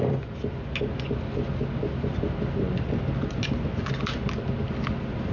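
A thump, then light plastic clicks and taps as a clip-on sun shade is fitted onto a DJI Osmo Pocket 3 handheld camera, over a low steady hum.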